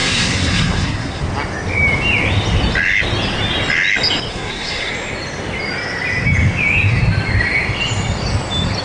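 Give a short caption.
Birds chirping and calling over an outdoor background, with spells of low rumble.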